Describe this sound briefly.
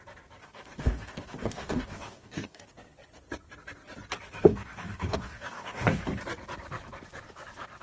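German Shepherd puppies panting hard after rough play.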